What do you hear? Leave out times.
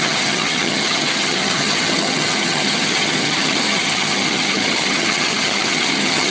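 Heavy hailstorm: a steady, dense roar of hailstones pelting down, with no let-up.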